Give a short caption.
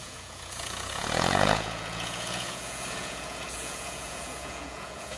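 Steam locomotive venting steam.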